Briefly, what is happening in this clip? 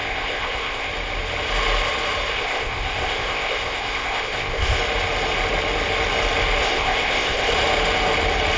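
Yamaha Ténéré motorcycle engine running steadily while cruising at road speed, under wind and road noise on the camera.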